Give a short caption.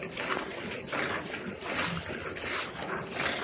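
Gir cow being hand-milked.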